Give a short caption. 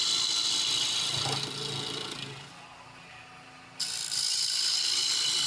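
A turning tool cuts into the inside of a spinning cherry bowl on a wood lathe, making a hissing, shearing sound as shavings come off.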